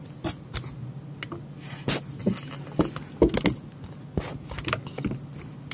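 Stiff cardboard pages of a Blu-ray set's fold-out disc book being handled and turned by hand: faint scattered rustles, scrapes and soft clicks.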